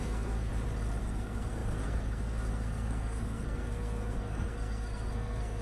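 Construction machinery's diesel engine running steadily at a constant speed, with no pile-driving blows.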